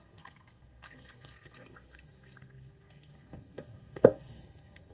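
Fruit drink being poured from a carton into a plastic cup: a faint liquid trickle with small clicks, then one sharp knock about four seconds in.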